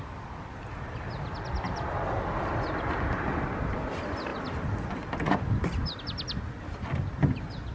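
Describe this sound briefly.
A screwdriver clicking and knocking against a plastic RV sewer pipe fitting as it is worked in to pry the old pipe stub loose.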